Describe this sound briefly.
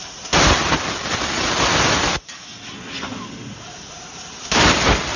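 CNC plasma cutter's torch cutting steel plate: a loud, harsh hiss with rapid crackle from the arc.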